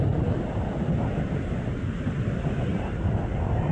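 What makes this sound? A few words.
parrot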